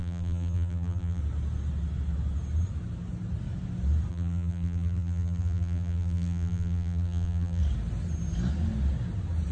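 A Jeep's engine running steadily, a low rumble.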